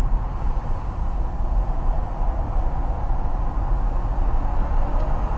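Steady low rumble of a car travelling at about 60 km/h, heard from inside the cabin: tyre and road noise mixed with engine and wind noise.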